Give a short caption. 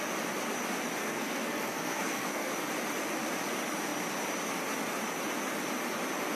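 High-speed BOPP film coating machine running steadily: an even, unbroken mechanical noise with a thin steady high whine over it.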